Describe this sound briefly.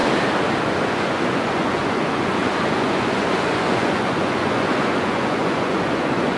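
Steady surf of waves breaking and washing on a beach, mixed with wind.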